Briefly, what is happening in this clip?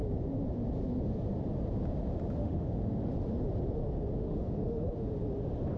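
Strong wind buffeting the camera microphone: a steady low rumble with a faint wavering whistle in it.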